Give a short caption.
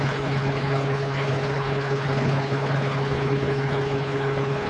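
CNC wood mortising machine running with its cutter milling into a clamped wooden workpiece: a steady motor hum and whine over a dense hiss.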